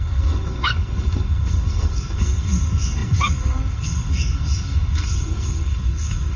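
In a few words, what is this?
monkey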